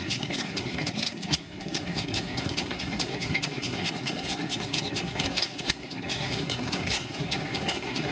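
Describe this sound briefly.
Antique stationary gas engines running, a steady mechanical sound with rapid fine ticking of the valve gear, broken by a few brief dips where one engine gives way to another.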